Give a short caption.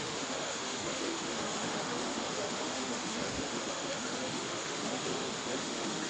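Steady rain falling, an even, unbroken hiss of rain on a surface.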